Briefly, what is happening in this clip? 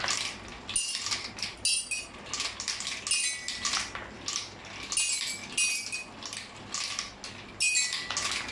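Marbles rolling and dropping through a pipe marble run, a rapid irregular stream of clicks and knocks.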